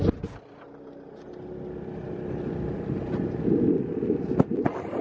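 Engine and road noise of a moving vehicle, growing steadily louder, with two sharp clicks near the end.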